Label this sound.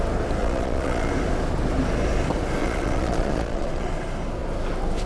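street ambience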